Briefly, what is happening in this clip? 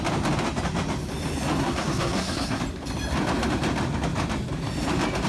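Freight cars of a passing mixed freight train rolling by, their steel wheels banging rapidly over the track crossing with a steady low rumble beneath.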